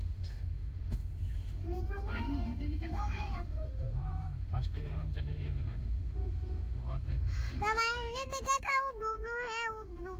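Steady low rumble of a Hyundai Creta heard from inside the cabin while it drives slowly over a rough off-road track, with a child's voice talking over it. The rumble cuts off abruptly near the end.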